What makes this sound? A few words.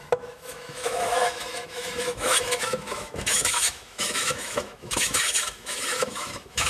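hand sanding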